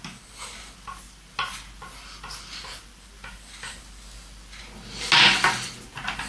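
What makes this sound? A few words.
handling noise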